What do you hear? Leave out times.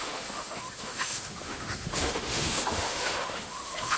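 A flock of chickens clucking.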